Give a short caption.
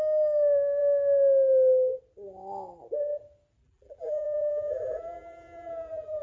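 Puter pelung doves, a long-calling breed of domestic dove, answering each other with long, drawn-out coos that sink slowly in pitch.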